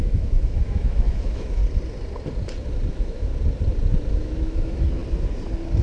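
Outdoor city street ambience: an uneven low rumble, with a faint hum that rises slightly in the second half and a couple of light clicks.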